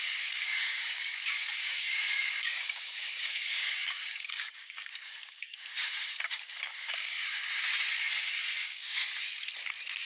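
Mountain bike riding down a dirt singletrack: a steady hiss of tyres on the loose trail with frequent clicks and rattles from the chain and frame over bumps. The hiss drops away briefly about four and a half seconds in, then picks up again.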